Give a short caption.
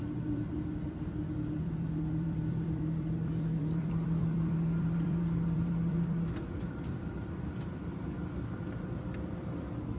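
Steady low rumble and hum inside the cabin of an Embraer 190 parked at the gate with its engines not yet started.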